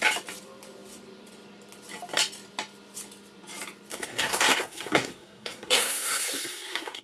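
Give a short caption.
Clattering, tapping and knocking of hand tools and rigid foam board being handled, measured and marked on a plywood floor.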